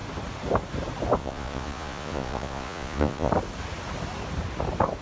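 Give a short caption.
Heavy ocean surf breaking and washing in, with gusts of wind buffeting the microphone in irregular thumps.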